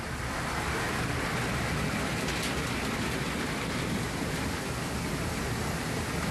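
Very heavy rain pouring down, a steady hiss of rain and running water.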